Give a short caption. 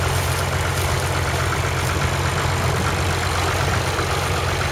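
The 2.5-litre three-cylinder Perkins diesel of a 1961 Massey Ferguson 35 tractor, running steadily at a low, even speed, heard close up.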